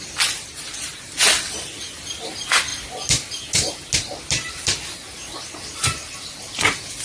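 A quiet series of short, sharp clicks and snaps, about a dozen at irregular intervals, like small objects being handled.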